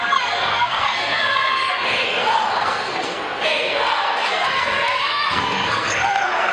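Live sound of a high school basketball game in an echoing gym: players and spectators calling out over steady crowd chatter, with the ball bouncing and a few sharp ticks.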